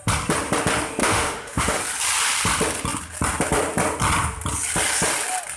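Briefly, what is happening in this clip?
Aerial fireworks bursting in quick succession: a string of sharp bangs over a continuous noisy crackle.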